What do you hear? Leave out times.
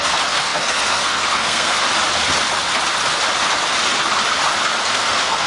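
Heavy hail falling on a lawn and concrete grass pavers: a steady, dense patter of countless small impacts with no letup.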